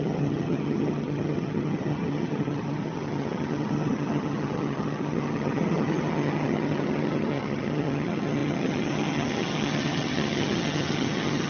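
Pacific surf breaking and washing up the beach, a steady rushing noise, with wind on the microphone. It grows hissier about eight and a half seconds in.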